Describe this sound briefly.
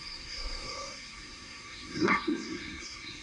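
Birds chirping in the background, a string of short high chirps.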